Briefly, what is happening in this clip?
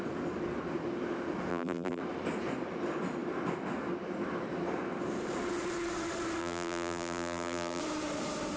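Moscow Metro train heard from inside the moving car: a steady rumble of wheels on rail.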